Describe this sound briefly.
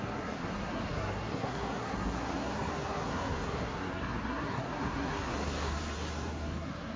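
City street traffic: a steady mix of passing cars and trams.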